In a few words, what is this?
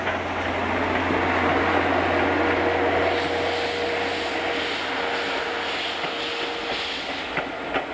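steam locomotive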